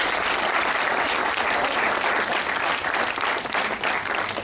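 A crowd applauding: many hands clapping together, steady and loud.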